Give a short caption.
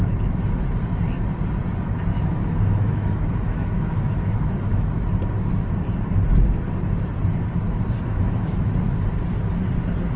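Steady low road and engine rumble inside a moving car's cabin.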